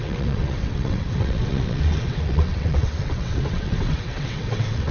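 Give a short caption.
Freight train of railroad tank cars rolling past, a steady low rumble of steel wheels on the rails.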